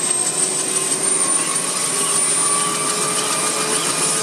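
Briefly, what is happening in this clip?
Kaman K-MAX helicopter's turboshaft engine running up on the ground, its rotors turning.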